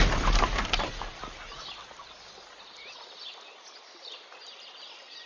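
Film sound of a giant's body crashing to the ground: a loud rumble that fades away over about a second and a half. Faint bird chirps follow.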